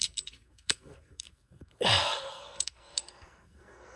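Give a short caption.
Irregular sharp knocks, clicks and thunks with rustling between them, from hands working at an air handler's sheet-metal cabinet and drain pan.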